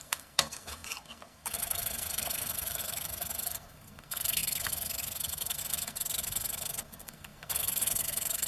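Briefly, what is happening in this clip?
Small needle file rasping back and forth on hard plastic, flattening the snapped stub on a toy jet's broken tail fin.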